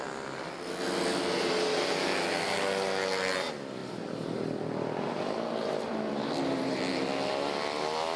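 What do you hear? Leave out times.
Tuned 130cc racing scooter engines revving hard on a short circuit, the engine note climbing as the bikes accelerate and dropping away as they pass, over and over.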